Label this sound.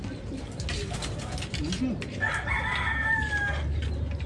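rooster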